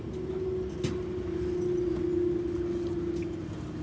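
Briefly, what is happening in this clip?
A London Overground Class 378 electric multiple unit passing at speed over the level crossing, its wheels clattering rapidly over the rail joints.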